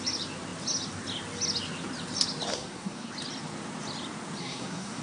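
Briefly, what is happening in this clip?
Canada goose goslings peeping.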